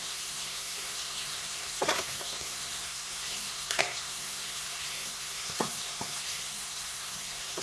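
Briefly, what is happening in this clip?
Steady sizzle of bacon, a beef-and-pork patty and onions frying in oil in a grill pan, with scattered clicks and taps.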